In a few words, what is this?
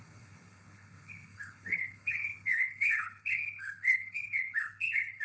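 bulbul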